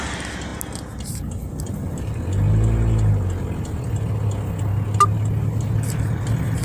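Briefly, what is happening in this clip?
A car engine's steady low hum, slowly growing louder as the car moves off.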